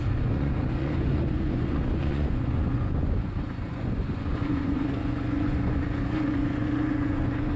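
Motorcycle engine running steadily while riding, its note dipping a little in loudness about three and a half seconds in.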